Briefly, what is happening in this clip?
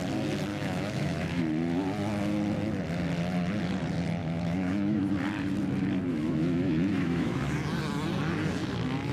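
Several motocross bikes' engines revving up and down as they race, their pitches rising and falling and overlapping without a break.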